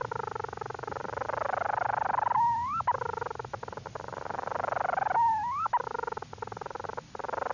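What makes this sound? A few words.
storm petrel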